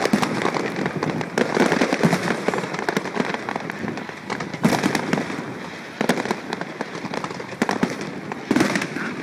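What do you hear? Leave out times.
Fireworks display.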